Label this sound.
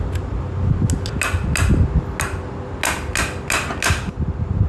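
metal parts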